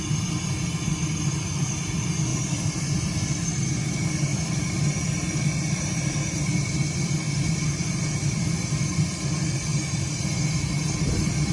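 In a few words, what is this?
propane torch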